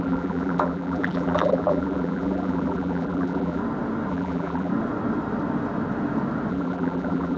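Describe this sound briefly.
A cup-noodle's paper lid is peeled back and its packaging handled.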